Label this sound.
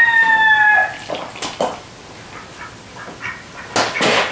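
rooster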